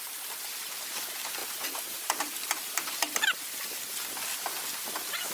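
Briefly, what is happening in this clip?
A steady rush of wind and lake water around the dock.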